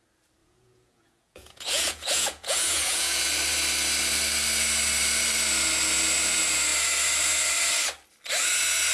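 Handheld electric drill boring a hole through a metal plate clamped in a vise. It starts about a second in with a few short trigger blips, then drills steadily for about five seconds, pauses briefly, and runs once more before stopping.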